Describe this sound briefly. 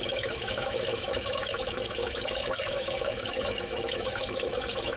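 Toilet tank refilling through its fill valve: a steady rush of running water into a large 3.5-gallon tank that is still filling.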